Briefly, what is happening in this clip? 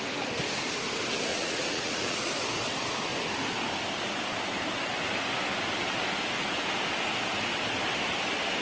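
Water rushing steadily over boulders in a shallow rocky stream with small cascades below a waterfall.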